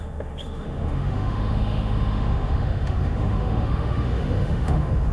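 A car driving, its engine and road rumble heard from inside the cabin and growing louder about a second in, with a whine above it that rises and falls in pitch twice.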